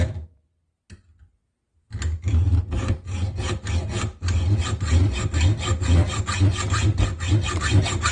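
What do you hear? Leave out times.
Hacksaw cutting through a steel plate clamped in a bench vise.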